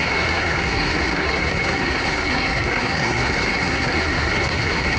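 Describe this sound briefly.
Scania R560 V8 diesel engine running steadily at idle while it drives the hydraulics of the JOAB hooklift arm, which is moving.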